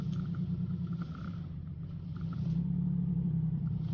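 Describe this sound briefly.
Pickup truck engine running under load as it tows a heavy fallen ash log on a tow rope.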